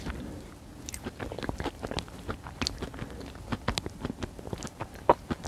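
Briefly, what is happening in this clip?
Close-miked eating sounds: chewing of soft white beans in tomato sauce taken up with bread, with irregular wet smacks and clicks from the mouth.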